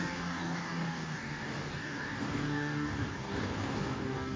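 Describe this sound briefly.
Snowmobile engine running under way on a trail, its pitch rising as the throttle opens and dropping back a few times, over a steady rush of track and wind noise.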